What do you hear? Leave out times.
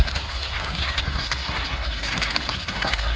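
Water pouring in a steady stream from a metal pipe spout of a stone village fountain into its trough, splashing on the water's surface.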